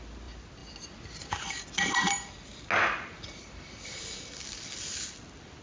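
Small red beads pouring out of a metal-necked bottle into a glass dish, a steady hiss lasting about a second and a half. Before it there are a few quick clicks and one sharp knock as the bottle is opened and handled.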